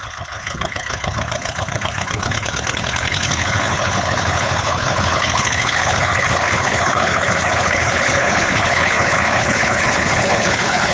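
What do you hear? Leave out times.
Diesel engine of an Eicher 312 tractor running under load as it pulls a loaded trailer, with a steady pulsing beat.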